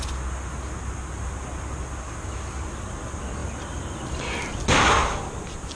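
A sudden loud whoosh, rushing across the whole range, a little past four and a half seconds in, fading within about a second, over a steady low rumble. A few faint, quick high ticks sound shortly after the start.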